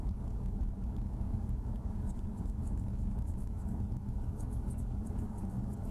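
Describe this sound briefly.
Steady low rumble of a car heard from inside its cabin.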